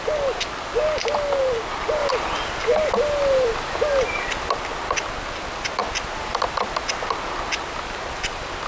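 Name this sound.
pigeon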